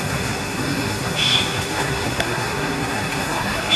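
Short, high-pitched arched calls from an animal: one about a second in, then two in quick succession near the end, over a steady low background rumble.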